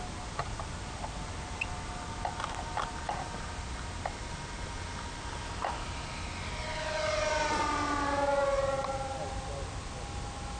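Electric motors and propellers of RC model planes whining steadily in the air. About six and a half seconds in, one plane passes close, louder, its pitch dropping as it goes by. A few light clicks come before it.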